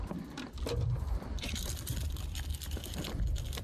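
A small snapper hooked on a topwater lure shaking and being handled: clicks and rattles of the lure and hooks, with a burst of rustling about two seconds in over a low handling rumble.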